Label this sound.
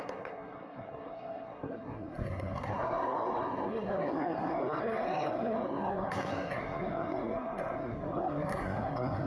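fencing foils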